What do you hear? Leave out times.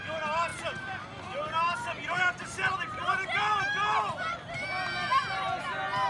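Spectators shouting encouragement to runners passing on the track, several voices overlapping.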